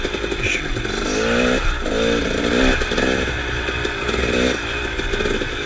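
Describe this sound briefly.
Dirt bike engine revving up and down over and over as it rides a rough, rocky trail.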